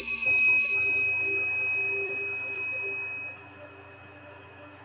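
A small struck metal chime ringing out, a bright high tone fading away over about four seconds, used to clear the air of energy.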